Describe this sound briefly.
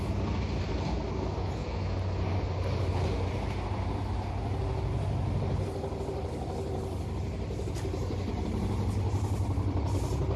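Inside an MTR A-Train electric multiple-unit car running at speed: a steady low rumble of wheels on rail and car-body noise.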